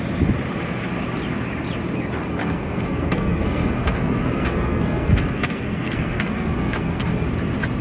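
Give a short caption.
An engine running steadily with a low hum.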